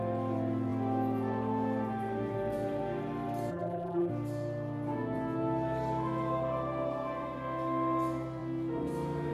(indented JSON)
{
  "title": "Jerusalem, Israel, Church of Holy Sepulcher - Chanting- Church of the Holy Sepulchre-1",
  "date": "2021-11-12 17:12:00",
  "description": "A Zoom Recording of the 17:00 pm daily chanting, at the Church of the Holy Sepulchre, Christian Quarter of the Old City, Jerusalem",
  "latitude": "31.78",
  "longitude": "35.23",
  "altitude": "767",
  "timezone": "Asia/Hebron"
}